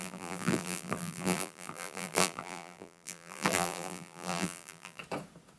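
Hands scratching and picking at the packing tape on a cardboard shipping box to open it, a run of short, irregular scratching and tearing noises.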